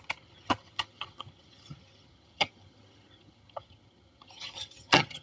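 Plastic Blu-ray case and cardboard slipcover being handled and set down on a laptop lid: a series of sharp clicks and taps, then a short sliding scrape with a louder knock about five seconds in.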